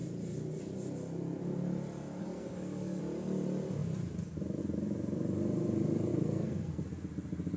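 Single motorcycle exhaust note from a sport bike fitted with a LeoVince Cobra aftermarket exhaust, rising and falling with the throttle as it rides at low speed and grows louder as it comes close. Near the end it settles into a steady, pulsing low-speed putter.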